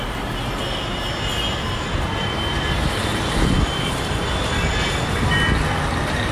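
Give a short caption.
City traffic heard from high above the streets: a steady mixed rumble of cars, trucks and buses, with faint short horn toots here and there.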